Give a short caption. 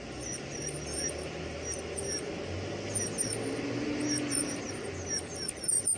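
Northern cardinal nestlings begging.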